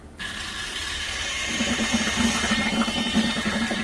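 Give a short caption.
High-torque RC servo of a DIY ventilator whirring as it works the push-pull rod against the breathing bag.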